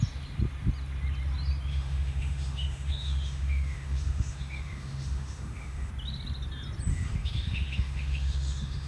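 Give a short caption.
Small birds chirping and trilling on and off throughout, over a steady low rumble.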